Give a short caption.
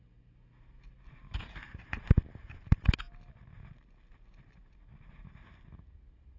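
Wind and road noise on a camera mounted on a road bike's handlebars while riding.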